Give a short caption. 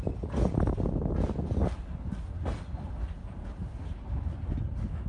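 Freight train of covered wagons rolling past, the wheels clattering and knocking on the rails over a steady low rumble.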